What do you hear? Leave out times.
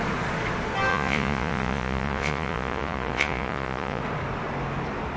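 Steady hum of city street traffic.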